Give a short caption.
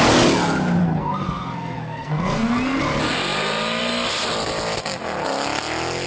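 Triumph Speed Triple motorcycle and Ford Mustang Cobra engines revving hard, their pitch rising and falling again and again, with tyres squealing as they drift.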